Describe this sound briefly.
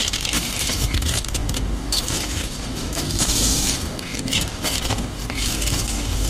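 Fingers crushing pieces of cured construction foam: crunchy, sticky crackling that comes in irregular bursts with short pauses between them.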